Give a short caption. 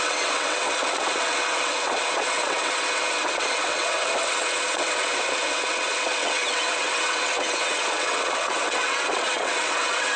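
Pencil scratching on paper in quick shading strokes, with irregular small ticks, over a steady hiss and a faint steady whine.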